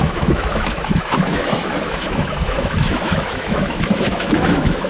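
Wind buffeting the microphone aboard a small boat at sea, a rough, uneven rumble with irregular gusty pops.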